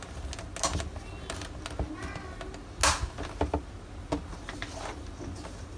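Metal snap fasteners on a leather strap being pressed onto the studs of a leather notebook cover, with light clicks of handling; one sharp snap about two and a half seconds in is the loudest.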